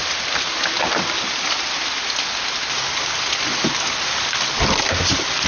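Steady hiss of rain, with scattered clicks from a door lock and handle being worked and a louder thump about four and a half seconds in as the door is pushed open.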